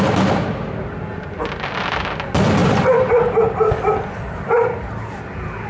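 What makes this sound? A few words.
fireworks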